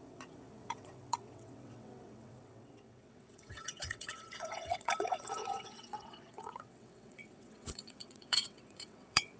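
Liquid poured into a glass for about three seconds, then a few sharp clinks, the loudest near the end.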